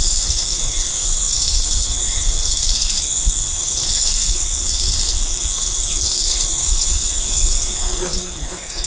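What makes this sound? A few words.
insects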